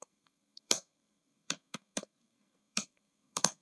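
Keystrokes on a computer keyboard: a slow, irregular run of single key clicks, about eight or nine in four seconds, as a line of code is typed.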